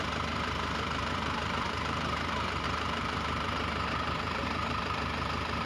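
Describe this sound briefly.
Tractor engine idling steadily, a constant unchanging engine hum with no revving.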